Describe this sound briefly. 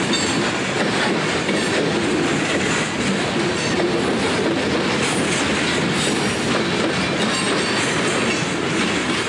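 Freight train of tank cars and covered hoppers rolling past close by: a steady rumble and clatter of steel wheels on rail.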